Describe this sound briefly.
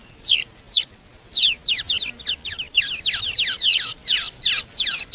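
Nestling birds cheeping.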